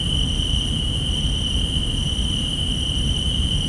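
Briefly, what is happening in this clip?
Crickets chirping at night in a steady, unbroken trill.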